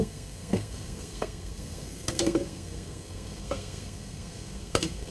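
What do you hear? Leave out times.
Light clicks and knocks of a metal utensil against a stainless steel pot, a handful of faint, irregular taps, as fried goja pastries are turned and coated in sugar syrup.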